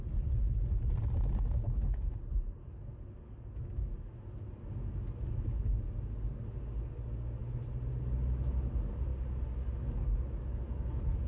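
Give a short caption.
Car driving on a city road, heard from inside the cabin: a steady low rumble of engine and tyres, with a few faint clicks.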